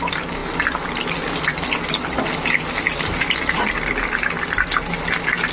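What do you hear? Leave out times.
Masala-coated fish pieces shallow-frying in hot oil in a pan, a steady sizzle full of dense crackles and pops.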